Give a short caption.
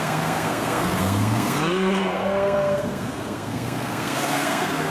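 Street traffic with a car engine revving up as it pulls away.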